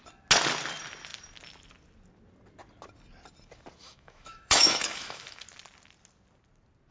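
Two plates smashed about four seconds apart, each a sharp crash followed by about a second of shards scattering and tinkling.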